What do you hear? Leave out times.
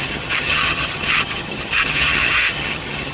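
Bursts of rustling and scuffing from a person moving about in the dark.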